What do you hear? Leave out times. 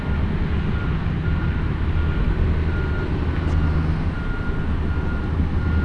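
A vehicle's reversing alarm beeping in an even series of short high beeps over a steady low engine rumble.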